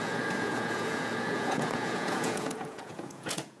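Handling noise from an iPad being fumbled near its microphone: steady noise that drops away a little before three seconds in, with a knock a little under two seconds in and a sharper pair of knocks near the end.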